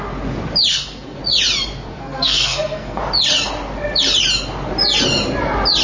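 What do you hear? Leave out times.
Otters chirping.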